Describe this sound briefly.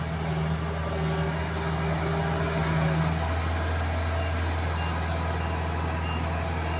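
Tracked rice combine harvester running under load, its diesel engine and threshing machinery making a steady drone.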